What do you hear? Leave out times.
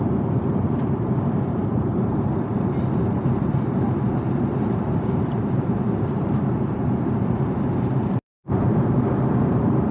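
Steady low rush of airliner cabin noise in flight.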